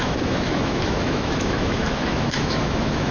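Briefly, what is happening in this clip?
Close-miked chewing of crispy fried chicken: soft crunches and wet mouth clicks scattered irregularly.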